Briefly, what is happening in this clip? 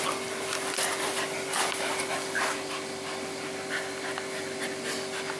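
Siberian Husky puppy panting, with scattered light clicks and taps as it moves about on a tile floor, over a steady faint hum.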